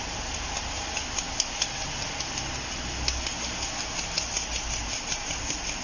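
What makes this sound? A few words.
sieve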